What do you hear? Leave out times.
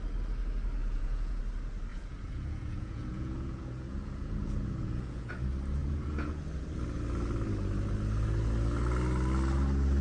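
A motor vehicle drives past on the street.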